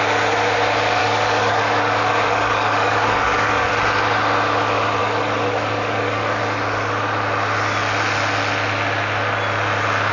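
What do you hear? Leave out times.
Ford 9700 tractor's turbocharged six-cylinder diesel running steadily under load while pulling a five-bottom plow.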